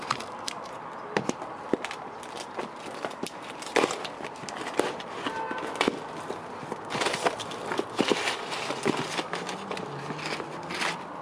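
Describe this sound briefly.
Cardboard shipping box being handled and opened by hand.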